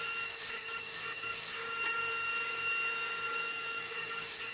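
Electric jointer-planer running with a steady high whine as a wooden bar is fed over its cutter head. A harsher shaving noise comes and goes as the blades bite into the wood.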